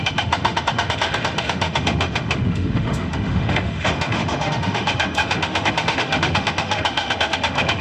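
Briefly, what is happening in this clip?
Hydraulic crawler excavator's diesel engine running steadily, with a rapid, even pulsing throughout.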